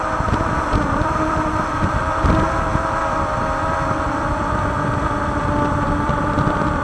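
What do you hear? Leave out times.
Drone's electric motors and propellers running steadily in flight: a steady multi-toned whine with only slight shifts in pitch, over a rough low rumble from prop wash and wind on the on-board microphone.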